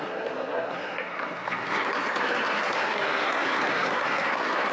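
Audience applauding, swelling about two seconds in and easing off near the end.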